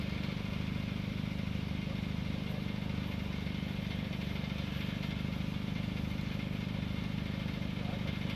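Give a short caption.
Steady low hum of an idling vehicle engine, unchanging throughout.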